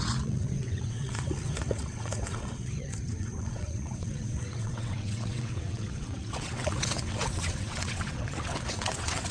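A hooked fish thrashing and splashing at the water's surface, with a run of sharp splashes in the second half as it is scooped into a landing net, over a steady low rumble.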